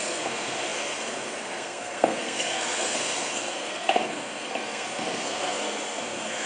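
Steady hiss of background noise, with two brief knocks about two and four seconds in.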